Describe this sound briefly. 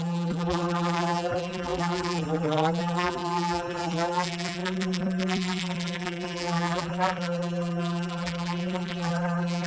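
Small two-stroke engine of a gas edging tool running at high revs.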